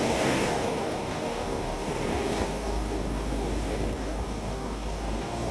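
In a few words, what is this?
ocean waves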